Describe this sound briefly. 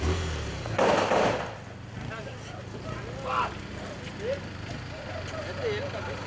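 Gunshots heard from outside a house during a police shootout.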